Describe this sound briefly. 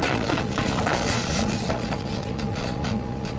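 Scissors cutting paper.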